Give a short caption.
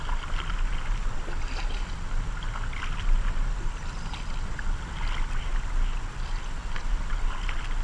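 Kayak paddle strokes: water splashing and dripping as the blades dip in and lift out, in many small irregular splashes over a steady low rumble.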